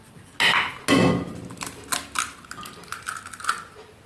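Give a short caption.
Eggs cracked on the rim of a ceramic bowl.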